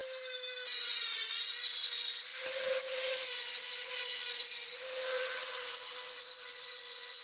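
Handheld rotary tool with a mounted grinding stone running at a steady high whine while grinding rust and pitting off a steel ball peen hammer head. The grinding hiss swells and fades as the stone is pressed against the metal and moved, the motor's pitch dipping slightly under load, with a short knock about two and a half seconds in.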